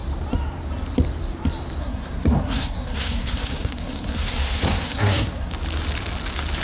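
A few soft footsteps on paving stones, about half a second apart, then a few seconds of soft rustling.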